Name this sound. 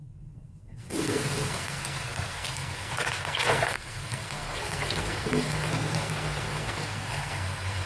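grinding and frying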